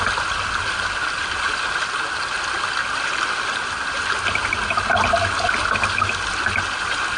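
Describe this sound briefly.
Shallow trout stream running steadily around a wading angler, with a few sharp clicks.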